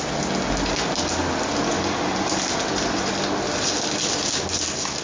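A candy wrapper crinkling and crackling as it is torn and pulled open to get at a Super Lemon hard candy, a run of crackles with a few sharper ones.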